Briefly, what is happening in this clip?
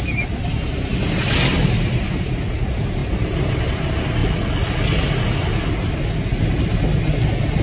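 Low, steady rumble of engine and tyre noise heard from inside a moving car on a hill road, with a few brief louder hissing swells.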